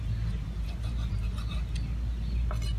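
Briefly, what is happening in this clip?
Knife and metal tongs working pieces of pig intestine on a wooden chopping board: scattered light taps and clicks, over a low steady rumble.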